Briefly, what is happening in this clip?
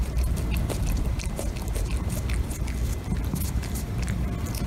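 A cat licking and chewing paste squeezed from a plastic stick pouch.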